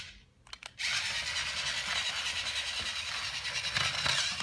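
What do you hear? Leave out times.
Small electric motor and plastic gears of a battery remote-control toy car whirring as it drives across a tile floor.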